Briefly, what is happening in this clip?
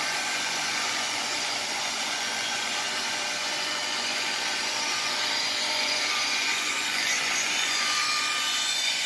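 CNC nesting router spindle running at high speed while its bit cuts slots into a wood-grain laminated panel: a steady whine of several tones over the noise of the cut.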